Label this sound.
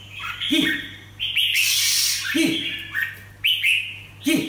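bulbul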